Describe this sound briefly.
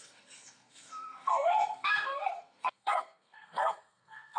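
Dogs barking. First a short run of quick barks.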